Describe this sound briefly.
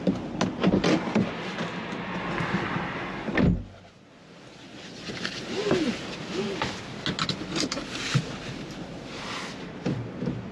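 Polestar 2 cabin fittings being worked by hand.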